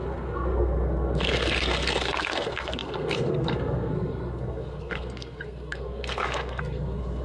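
Water splashing and pouring as a black plastic bucket is dipped and swirled in shallow muddy water, with a longer bout of splashing about one and a half seconds in and sharper splashes near the end.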